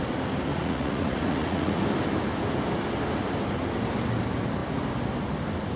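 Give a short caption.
Steady rumbling background noise with no distinct events.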